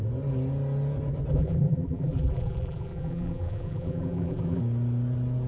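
Common-rail diesel pickup engine, heard from inside the cab, pulling under full throttle on a test drive of its remapped add-on tuning box. The engine note climbs, dips with an upshift about one and a half seconds in, then climbs slowly again in the next gear.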